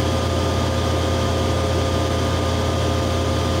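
A steady low hum with a faint hiss under it: room tone, with no other sound.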